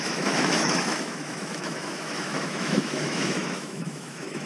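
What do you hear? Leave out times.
Wind buffeting the microphone.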